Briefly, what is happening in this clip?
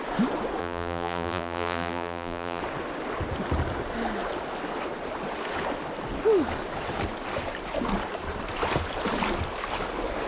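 Fast river rapids rushing around a kayak's hull.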